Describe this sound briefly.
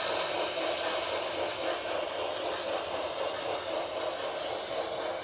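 Model train passenger cars rolling past on the layout track: a steady metallic whir of small wheels on rail, slowly fading.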